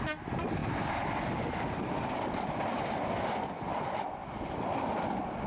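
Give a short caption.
Diesel trains passing close on the line, their engines running and wheels on the rails, in several short clips joined by sudden cuts.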